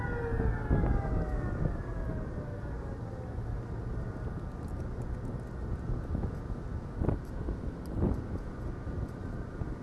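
A siren-like whine of several tones sliding down in pitch together over about four seconds, then settling into a steady hum over a low rumble, with two short knocks near the end.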